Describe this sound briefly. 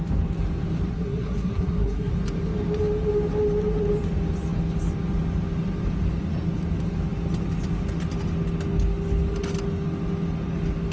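Cabin noise of an Airbus A320ceo rolling along the taxiway after landing: a steady low rumble with a constant hum above it and a few faint clicks.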